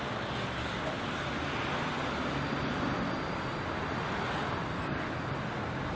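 Steady city street traffic noise, swelling slightly as a vehicle passes about halfway through.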